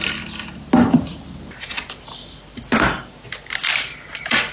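A laptop and a wireless computer keyboard being set down and arranged on a desktop. There is some handling noise at first, then about four separate knocks and clunks a second or two apart, the first the loudest.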